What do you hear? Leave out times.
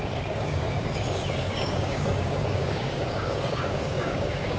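Birds calling and chirping throughout, many short overlapping calls, over a steady low background hum.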